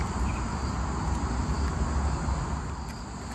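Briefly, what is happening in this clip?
Insects chirping steadily in the background, over a low rumble of outdoor ambience.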